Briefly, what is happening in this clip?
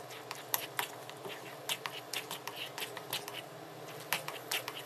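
Wooden paddle stirring a thick, sticky rice mixture in a metal wok.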